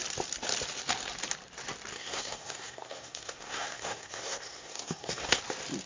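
Clear plastic protective film on a diamond painting canvas crinkling as the canvas is handled and turned over. The sound is a continuous run of irregular crackles.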